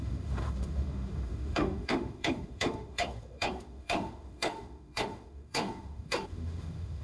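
About eleven ringing metal-on-metal hammer blows on the steel steering knuckle and kingpin of a truck's front axle, starting about one and a half seconds in, a little under three a second and slowing slightly. They are knocking the knuckle loose from the axle.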